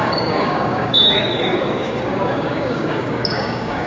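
Echoing gymnasium ambience during a volleyball match: indistinct voices of players and spectators, with a few short high squeaks of sneakers on the court floor, the loudest about a second in.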